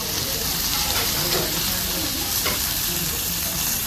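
Beef steak with white sauce sizzling on a hot iron sizzler platter: a steady frying hiss with a few small pops.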